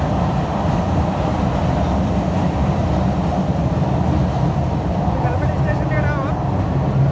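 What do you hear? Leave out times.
Passenger train running along the line, heard from inside the carriage: a steady noise of the wheels on the rails that does not let up.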